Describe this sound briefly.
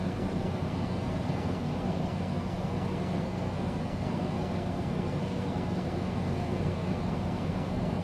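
Air conditioner running steadily: an even rush of airflow over a low, constant hum.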